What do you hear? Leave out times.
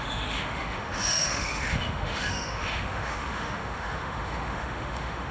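Waterfowl pond ambience: a steady background hiss and low rumble with scattered short bird calls, mallard quacks among them.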